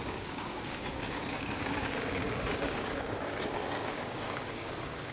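Steady outdoor street ambience: an even background rumble and hiss, swelling slightly around the middle.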